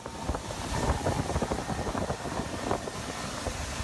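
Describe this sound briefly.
Wind buffeting the microphone over the rush of water along the hull of a moving pontoon boat, in uneven gusts.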